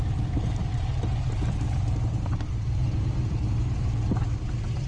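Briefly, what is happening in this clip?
Rock-crawler engines running at low revs as the buggies creep over rock, a steady low rumble with clicks and knocks over it.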